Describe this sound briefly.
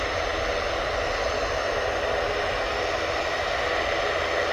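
Jet airliner's turbofan engines at take-off thrust during the take-off roll.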